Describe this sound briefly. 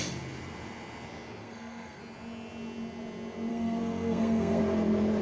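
Enchen Hummingbird T-blade trimmer running with a steady buzzing hum as a tuft of hair is pushed into its blade to test the cut.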